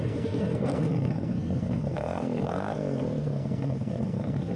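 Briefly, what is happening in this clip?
Quad (ATV) engines running and revving, their pitch rising and falling as the riders work the throttle over the sand track.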